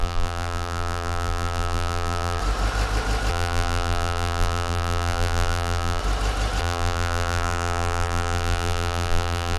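A 1992 Corvette V8 idling with an even low pulse and a faint steady whine over it, while one fuel injector is unplugged for an RPM drop test. The idle does not change, which marks that cylinder as the likely misfiring one.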